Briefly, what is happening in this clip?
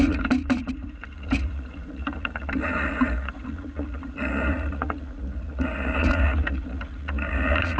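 Water slapping and splashing against the bow of a small wooden sailing dinghy under way, over a steady low wind rumble on the microphone.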